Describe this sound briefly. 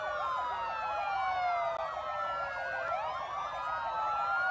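Several police sirens wailing at once, out of step, so their rising and falling wails overlap in a continuous tangle.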